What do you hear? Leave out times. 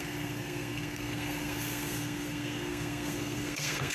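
Steady low appliance hum.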